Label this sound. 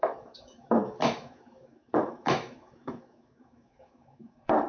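chess pieces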